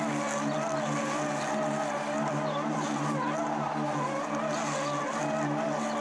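Robomow robotic lawnmower's electric motors running as it drives across the grass and mows: a steady hum with a whine that wavers slightly in pitch.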